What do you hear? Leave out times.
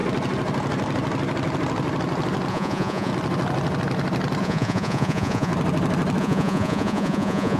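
Landini L55 hot-bulb single-cylinder two-stroke diesel engines working hard under ploughing load, with a loud, rapid, steady exhaust beat.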